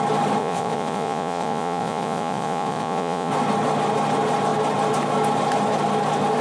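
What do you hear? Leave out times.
A steady machine hum holding a few fixed tones, with faint light ticks here and there.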